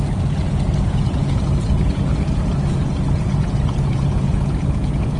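Steady running, pouring water with a faint low hum underneath.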